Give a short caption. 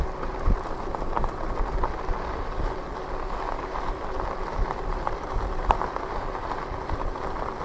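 Lectric e-bike tyres rolling over a dusty unpaved road, a steady crackling rumble with a few sharp knocks from bumps or stones, and a faint steady hum underneath.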